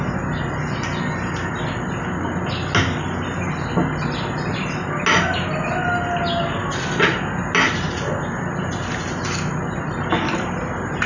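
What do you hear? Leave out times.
Spoon and fork clinking and scraping on a plate while eating: about a dozen sharp clinks at irregular intervals.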